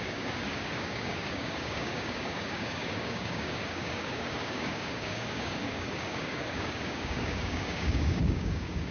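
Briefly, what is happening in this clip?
Steady rain falling, an even hiss.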